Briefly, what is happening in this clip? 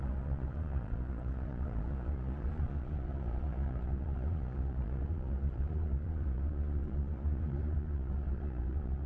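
City street traffic: a steady low rumble of cars and other vehicles on a busy avenue.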